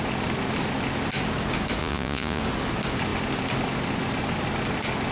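Kitchen scissors snipping cooking twine: about half a dozen faint, sharp clicks at uneven intervals, the loudest about one and a half seconds in, over a quiet room.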